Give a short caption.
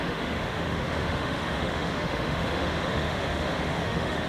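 Empty autorack cars of a CSX freight train rolling past, a steady low rumble of steel wheels on the rails.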